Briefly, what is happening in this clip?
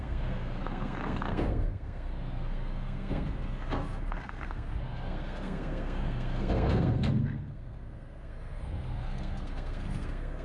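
Heavy diesel truck engine running steadily.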